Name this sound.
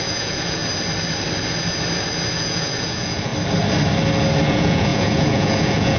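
furnace burner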